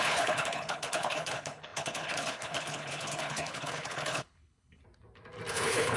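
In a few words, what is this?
bingo cage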